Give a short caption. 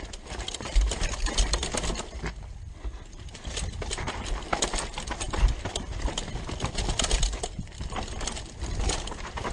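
Rockrider 540S mountain bike descending a dirt forest trail at speed: a continuous rattle and clatter of the bike over roots and bumps, with tyres on loose dirt and gusts of wind buffeting the microphone in low rumbles several times.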